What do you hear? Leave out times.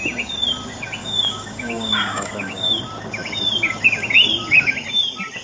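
Birds calling.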